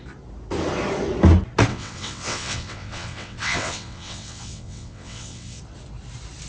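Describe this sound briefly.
Plastic bubble mailer rustling and crinkling as it is folded and its flap pressed shut, with many small taps and clicks.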